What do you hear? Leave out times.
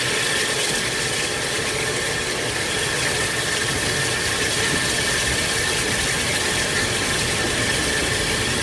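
Steam trains at a station: a steady hiss of steam with a low running rumble as a steam-hauled train passes close beneath.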